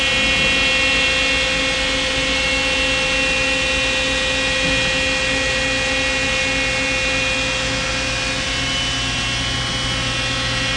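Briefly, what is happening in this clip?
Steady machinery hum from a powered-up Miyano LM-11 CNC lathe, with several steady tones held throughout.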